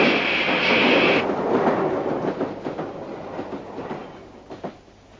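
Steam tank locomotive and train: a loud steady hiss over a running train that cuts off sharply about one and a half seconds in. Then a quieter train running on the rails, with scattered clicks, fades almost to nothing.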